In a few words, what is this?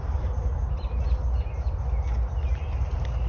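chicken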